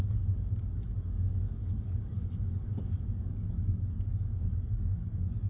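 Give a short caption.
Road and engine noise inside a car's cabin.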